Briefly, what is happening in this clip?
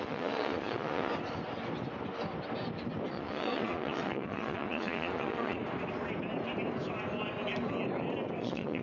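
A pack of NASCAR Xfinity Series stock cars' V8 engines running at racing speed.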